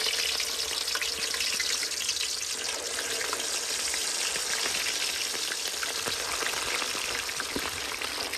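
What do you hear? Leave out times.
Pieces of eel deep-frying in hot oil in a wok.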